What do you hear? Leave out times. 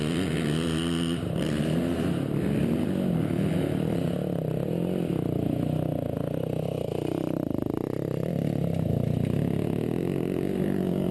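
Single-cylinder four-stroke Husqvarna enduro dirt bike engines running and revving, the pitch rising and falling again and again as the throttle is blipped and opened on a dirt trail.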